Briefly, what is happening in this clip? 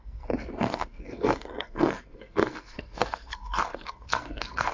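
Close-miked chewing and biting of a powder-coated cake: a dense, irregular run of short mouth clicks and smacks.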